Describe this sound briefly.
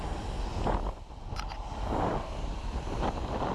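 Heavy wind buffeting an action camera's microphone, with the rumble of longboard wheels rolling fast down an asphalt road and a few sharp knocks.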